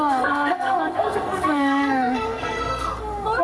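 Several voices talking over one another at once, loud chatter rather than one clear speaker.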